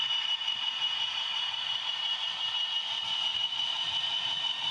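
A Bachmann model Class 66 locomotive's DCC sound decoder playing a diesel engine sound through its small onboard speaker, steady and tinny with a high whine, while the model runs along the track.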